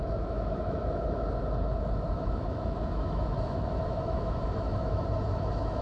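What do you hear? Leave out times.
Voyager 'sounds of Neptune': the spacecraft's radio and plasma-wave recordings near Neptune turned into audio, heard as a steady, deep, noisy drone with a held hum above it that does not change.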